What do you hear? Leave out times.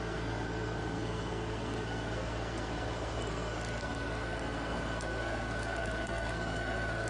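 LS XR3135 compact tractor's diesel engine running steadily as its front-end loader bucket pushes through brush and stumps, with a steady high whine over the engine.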